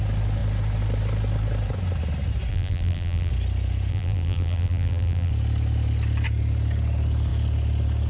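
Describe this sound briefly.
Cessna 172's piston engine and propeller running at taxi power, heard from inside the cockpit: a loud, steady low drone.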